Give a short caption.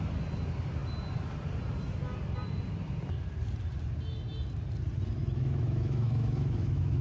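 Street traffic: motorbikes and cars passing in a steady low rumble that swells and fades.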